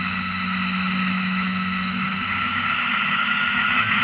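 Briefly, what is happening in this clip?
Motor and propeller of a foam radio-controlled airplane in flight, heard from a camera on the airframe: a steady high whine over wind rush.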